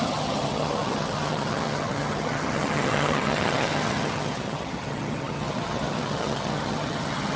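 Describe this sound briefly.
Baltic Sea surf breaking on a sandy beach.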